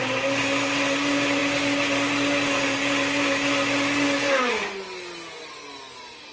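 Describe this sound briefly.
NutriBullet Prime blender running, blending a cashew-based cheese sauce.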